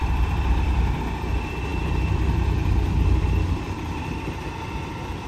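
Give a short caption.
Heavy diesel truck engine idling steadily, a 510 hp Paccar MX13 breathing through straight exhaust pipes.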